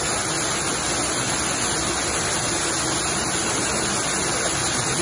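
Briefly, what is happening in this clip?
Steady, unchanging rushing hiss like running water, with no distinct events.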